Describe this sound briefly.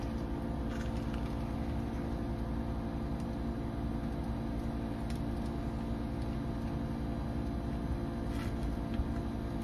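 Daikin Multi Lite R32 inverter outdoor unit running with a steady hum of several fixed tones.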